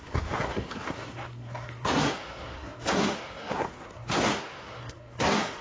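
Five rifle shots fired in a steady string about a second apart, each a sharp crack with a short echo, during a practical-shooting course of fire. Smaller scuffs and clicks come before the first shot.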